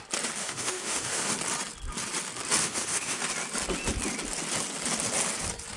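Close crinkling and rustling of plastic being handled, a dense crackle that starts suddenly, breaks off briefly about two seconds in, and stops shortly before the end. A few faint high chirps sound over it around the middle.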